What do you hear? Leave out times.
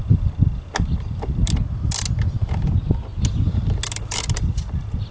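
Socket ratchet wrench clicking in quick runs as bolts are tightened on a push lawn mower, with some clatter of tool handling.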